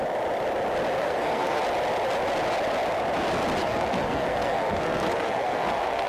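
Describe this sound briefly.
Skateboard wheels rolling on asphalt, a continuous rolling rumble.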